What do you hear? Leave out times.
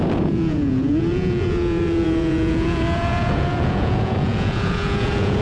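Yamaha sport bike's engine running hard at high revs, under heavy wind noise on the microphone.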